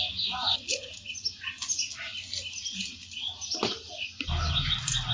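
Small birds chirping over and over, with one sharp knock about three and a half seconds in and a low rumble coming in near the end.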